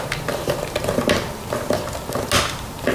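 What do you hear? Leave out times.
Small screwdriver driving screws into the Xbox One X's metal shield plate, with scattered light clicks and taps of metal on metal, a few of them sharper.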